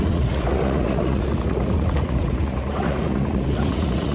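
Wind buffeting the camera's microphone: a steady, uneven low rumble with no clear tone.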